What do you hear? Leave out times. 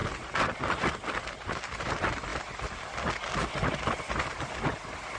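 MEMU electric train running along the line, heard from its open doorway.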